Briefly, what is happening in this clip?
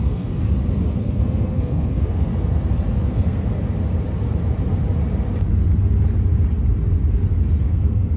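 Steady loud rumble of a jet airliner's engines and rushing air heard inside the cabin.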